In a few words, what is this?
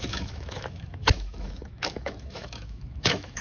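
machete chopping wood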